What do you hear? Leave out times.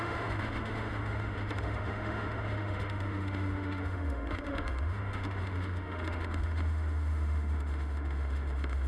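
Motorcycle engine heard close up while riding, its note rising and falling with the throttle through the corners, with wind rushing over the microphone.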